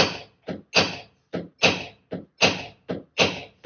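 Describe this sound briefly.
Hammer striking a hand-held tapping tool set against a classic Ford Thunderbird's steel rear quarter panel.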